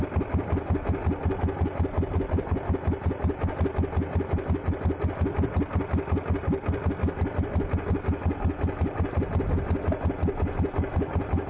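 Small boat engine running steadily with an even, rhythmic chug of about five or six beats a second.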